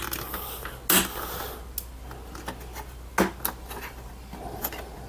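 Sharp plastic clicks and taps from handling a small precision screwdriver and the plastic router case, three louder clicks with the loudest about half a second in, followed by a brief scuffing rustle, and faint small ticks between.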